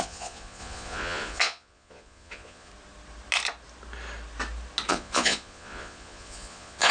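Scattered sharp clicks and metallic taps of small metal parts and hand tools being picked up and set down on a workbench while an ignition trigger housing is dismantled; the loudest knock comes about a second in, and a quick cluster of clicks follows later.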